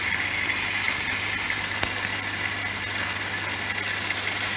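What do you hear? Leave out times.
Aquarium filter and aeration equipment running: a steady low hum under a constant fizzing of water and bubbles, with a few faint clicks.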